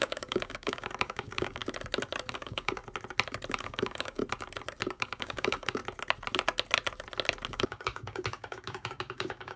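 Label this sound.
mechanical keyboard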